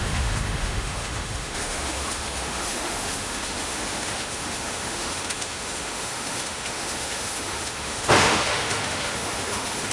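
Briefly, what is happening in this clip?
Heavy rain pouring steadily, with thunder.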